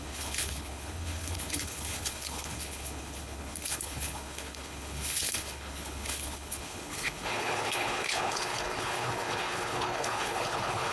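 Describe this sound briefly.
Small plastic kit parts and plastic bags being handled, a scatter of light clicks, taps and crinkles.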